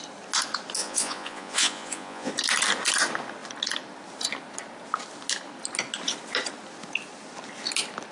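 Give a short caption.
A person chewing crunchy food close to the microphone, with scattered sharp crunches.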